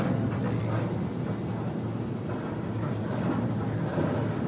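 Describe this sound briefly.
Trommel screen running empty: its steel barrel turning on red-treaded rollers driven by an electric motor, a steady mechanical rumble with a low hum and a few light clicks and knocks.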